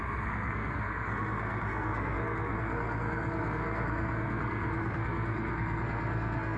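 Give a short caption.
Crawler bulldozer's diesel engine running steadily while the dozer pushes soil with its blade.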